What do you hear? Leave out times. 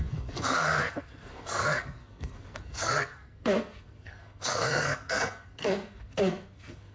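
A man coughing and clearing his throat, a long run of harsh coughs and hacks at uneven intervals.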